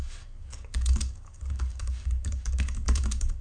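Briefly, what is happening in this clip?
Typing on a computer keyboard: a fast run of keystrokes.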